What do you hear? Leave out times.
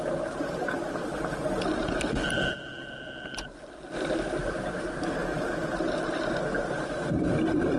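Scuba diver's regulator breathing underwater.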